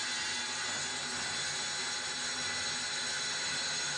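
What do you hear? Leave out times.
Pumpkin 7-inch circular saw running steadily under load while ripping along a wooden board: a continuous high-pitched whine of the blade cutting through the wood.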